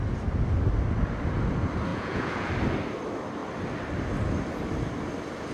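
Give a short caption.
ZSSK Cargo class 742 diesel-electric locomotive working under power as it pulls a freight train away from the station. Its engine drone comes from far off and grows steadily louder as it approaches, swelling and easing a few times.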